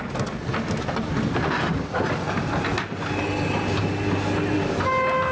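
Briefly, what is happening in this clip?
Pigs packed into a livestock transport trailer squealing and grunting in distress, with knocking on the trailer's metal and a steady low engine rumble.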